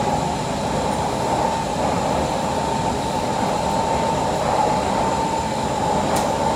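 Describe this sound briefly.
Kawasaki C151 electric metro train running, heard from on board.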